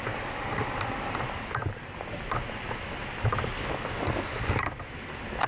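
Steady outdoor background rumble and hiss with irregular sharp clicks and knocks. The loudest click comes near the end.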